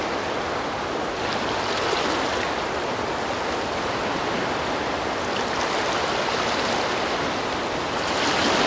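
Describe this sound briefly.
Small waves lapping at a lagoon shore.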